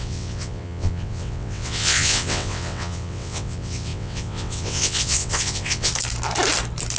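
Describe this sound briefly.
Foil wrappers of 2019 Bowman Baseball hobby packs crinkling and rustling in the hands as packs and cards are handled and flipped through.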